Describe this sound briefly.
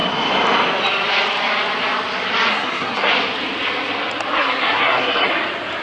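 Beriev Be-200ES amphibious jet's two turbofan engines running through a low display pass, a continuous jet noise whose tone shifts and sweeps as the aircraft moves overhead.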